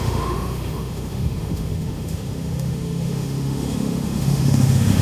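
Motor scooter engine running as it rides along the street towards the microphone, its low hum growing louder near the end.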